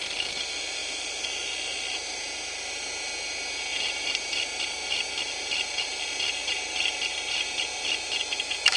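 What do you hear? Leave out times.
Hitachi DK225A-14 2.5-inch IDE hard drive spinning with fast head-seek ticking under a Speedsys benchmark, with several louder clicks; the owner calls this drive very unhealthy.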